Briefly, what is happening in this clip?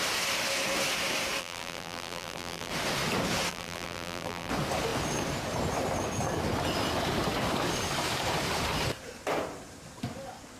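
Small 600 mm narrow-gauge electric mine locomotive and its coal wagons running past close by: a loud, steady noise of wheels on rail.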